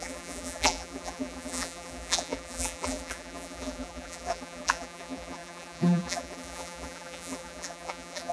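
Close-miked chewing of a mouthful of raw snakehead sashimi: soft, wet smacks and small clicks of the mouth, with one short, louder low sound about five and a half seconds in.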